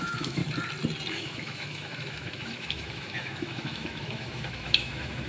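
A semolina-coated sweet corn samosa deep-frying in hot oil in a steel pan: a steady bubbling sizzle with the odd faint crackle.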